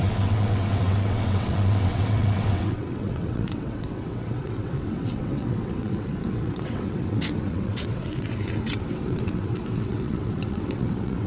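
Airbrush spraying: a steady hiss of air and paint with a low hum under it for about three seconds. Then small clicks, crinkles and rustles of masking tape being pressed onto a small plastic part and trimmed with a hobby knife.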